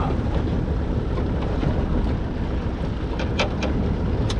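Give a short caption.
Steady wind buffeting the microphone on a small boat at sea.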